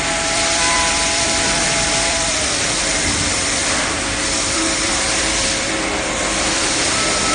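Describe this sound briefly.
Parker CNC drilling and milling machining centres running on aluminium profiles.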